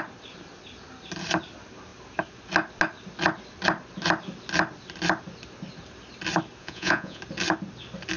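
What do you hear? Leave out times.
Cleaver chopping shallots on a wooden chopping board: sharp single knocks.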